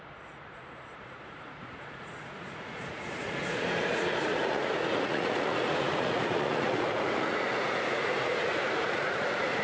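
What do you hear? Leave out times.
An ICE high-speed train passing at speed, its wheels clattering over the rail joints in a regular beat.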